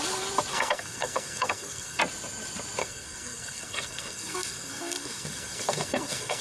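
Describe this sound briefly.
Bamboo poles and slats knocking and clacking as they are set and pressed onto a bamboo table frame.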